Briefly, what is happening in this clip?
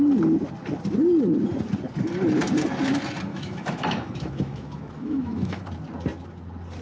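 Domestic pigeons cooing in the loft.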